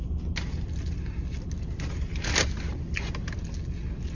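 Someone eating a cheesesteak sub sandwich: chewing and handling the sandwich, with a few short sharp sounds, the loudest about two and a half seconds in, over a low steady hum.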